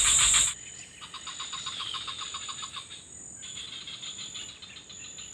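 Forest insect chorus: a steady high-pitched hum with a rapid pulsing chirp. It is loud for about a second and a half, then drops suddenly to a much fainter pulsing chirp with a short bird-like call.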